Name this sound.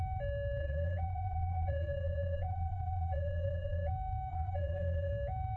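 crossing siren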